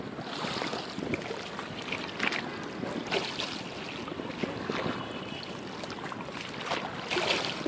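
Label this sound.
sea waves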